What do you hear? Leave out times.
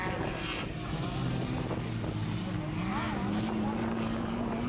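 Several autocross special (buggy) race engines revving up and down as the cars accelerate and brake around a dirt track, their overlapping pitches rising and falling throughout.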